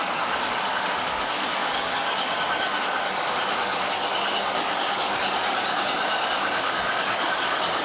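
Model trains rolling on track: a steady rumble and clatter of metal wheels as a diesel locomotive and a long string of autorack cars pass close by.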